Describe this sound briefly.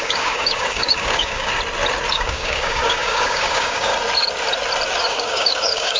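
Plastic toy construction vehicles pushed through wet sand: gritty scraping with a quick run of small clicks and rattles from the plastic parts and tracks.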